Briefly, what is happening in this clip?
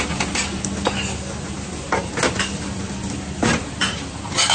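Metal kitchen tools clinking and knocking: steel tongs and a black metal pizza pan on a steel counter, and a rocker pizza cutter pressing through a pizza onto a wooden board. The knocks come at irregular moments over a steady low hum.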